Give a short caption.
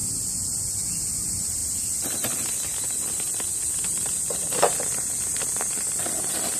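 A steady, high-pitched chorus of insects.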